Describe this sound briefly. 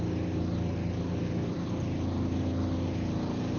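Vehicle engines running steadily: a constant low hum with a wavering drone above it.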